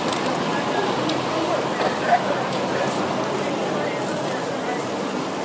Oxford, Oxfordshire, Reino Unido - Bonn Square
Bonn Square is a dynamic public space located in the centre of Oxford